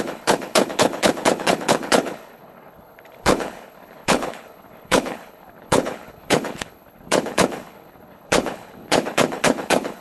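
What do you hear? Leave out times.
Suppressed 5.56mm M16-type rifle firing. Single shots come first.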